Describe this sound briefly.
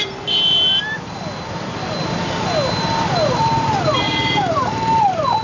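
Road convoy of cars and motorcycles with an escort siren wailing up and down over traffic noise.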